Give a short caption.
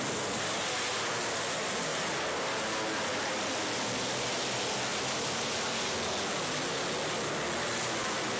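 Winged outlaw racing karts' engines running flat out as the pack laps a dirt oval, heard as a dense, steady, even din with no break.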